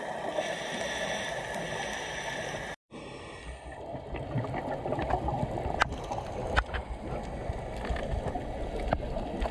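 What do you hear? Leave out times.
Underwater sound of a scuba dive picked up through a camera housing.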